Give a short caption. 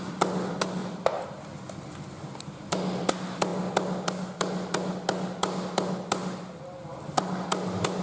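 A heavy cleaver chopping rapidly and steadily on a cutting board, mincing raw sea snake meat.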